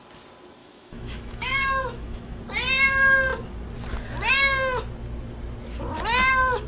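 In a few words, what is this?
cat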